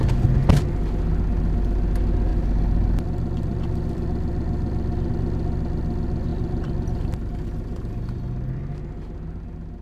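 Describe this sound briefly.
Car engine and road noise heard from inside the cabin, a steady low rumble that rises in pitch a few times.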